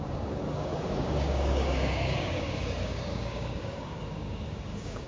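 Street traffic, with a city bus's engine rumbling close by, swelling about one and a half seconds in and then slowly fading.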